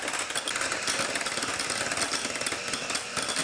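Electric hand mixer running steadily, its beaters whipping mashed potatoes in a metal saucepan, a motor whir with a fine rattle.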